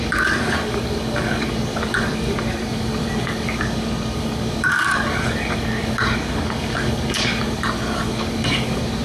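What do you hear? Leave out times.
Eating sounds: a metal fork clinking and scraping on a plate, with chewing and lip-smacking in between, as irregular short clicks and smacks.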